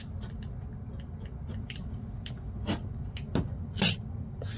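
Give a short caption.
Rotary cutter rolling through layered quilted fabric on a cutting mat to round a corner, heard as faint scrapes and small clicks.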